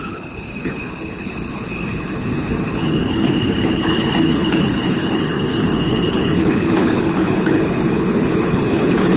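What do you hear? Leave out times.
R160 subway train pulling out of an underground station: its propulsion whine of steady high tones over a heavy rumble, with wheels clicking over the rail joints, growing louder as the cars pass and fading as the train draws away into the tunnel.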